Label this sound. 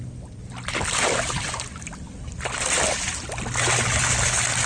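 dog splashing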